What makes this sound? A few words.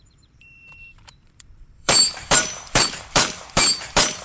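pistol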